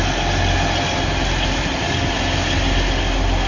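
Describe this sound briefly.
Grand Central Class 180 diesel multiple unit running into the station, its low diesel rumble growing steadily louder as it comes closer.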